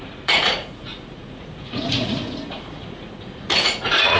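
Hand dishwashing at a kitchen sink: a sponge working round a plastic bowl. There is a sharp clatter about half a second in and a louder rush of noise near the end.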